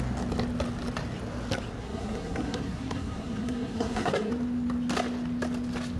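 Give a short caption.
Skateboard wheels rolling on concrete, a steady low rumble with a few sharp clacks of board and trucks.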